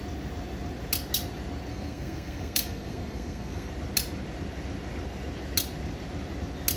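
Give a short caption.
Diesel locomotive idling steadily close by.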